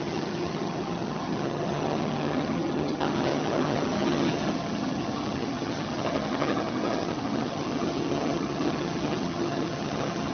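Hydro-Force RX-20 rotary jet extractor working across carpet, its vacuum suction making a steady, loud rushing noise over a low hum.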